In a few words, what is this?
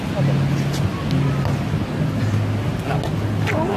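volleyball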